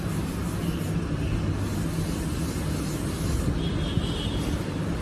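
Steady low hum of a permanent-makeup tattoo machine running.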